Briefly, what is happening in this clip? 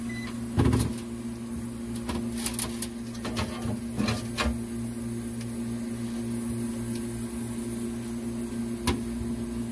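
R404A freezer compressor running with a steady hum while the evaporator fans stay silent. A few sharp clicks and knocks sound over it.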